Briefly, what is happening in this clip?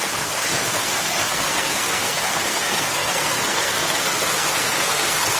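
A stream running over rocks and small cascades: a steady rushing and splashing of water.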